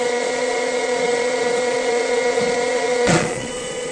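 Hydraulic pump of a Durma HAP 2580 80-ton CNC press brake whining steadily under load as the ram bends 1.5 mm sheet steel. About three seconds in there is a sharp clunk, and after it the whine carries on quieter.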